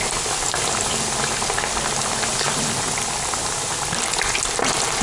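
Potato-starch-coated chicken thigh pieces deep-frying in hot canola oil: a steady hiss of fine bubbling with scattered small crackles, and one sharp pop about four and a half seconds in.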